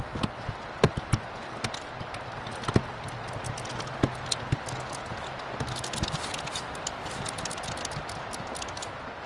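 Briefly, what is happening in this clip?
Irregular clicks and knocks of a gas furnace's sheet-metal access panel being handled and fitted onto the cabinet, with a faint low hum coming and going.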